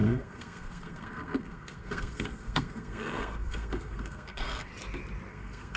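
Aluminium window trim strip being pried and pulled off a car door window frame by hand, with faint scattered clicks, creaks and short scrapes as it flexes and its clips let go.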